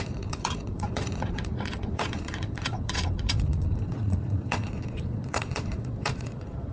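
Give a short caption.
Light metallic clicks and clinks as small tinplate Mamod toy steam traction engines are handled and set down.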